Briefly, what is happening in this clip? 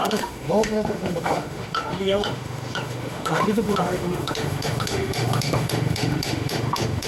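Mortar being scraped and worked against brick.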